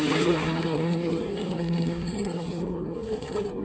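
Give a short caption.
Bow-mounted electric trolling motor humming steadily.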